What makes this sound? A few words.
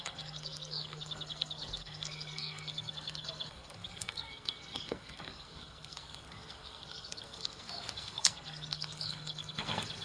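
animal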